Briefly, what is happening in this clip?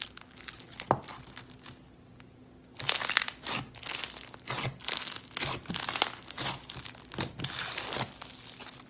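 Crunchy butter slushie slime full of tiny beads being squished, pressed and stretched by hand.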